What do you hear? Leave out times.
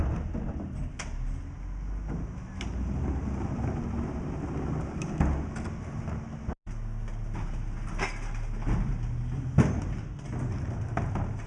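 Rear-loader garbage truck's diesel engine idling steadily, with scattered clanks and thuds from trash carts and bags being tipped into the hopper.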